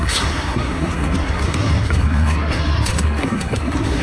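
White-tailed deer eating apple pieces from a hand-held stainless steel bowl: faint, scattered light clicks of its muzzle and chewing against the bowl, over a low steady rumble.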